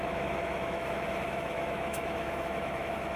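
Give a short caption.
Freight train rolling slowly past at close range: covered hopper cars' wheels running on the rails with a steady high tone, joined by the diesel engines of Norfolk Southern road-switcher locomotives as they come alongside.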